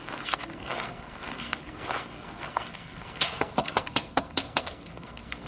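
Rustling and scraping of a handheld phone being moved and covered, with scattered sharp clicks and a quick run of about eight loud clicks around the middle.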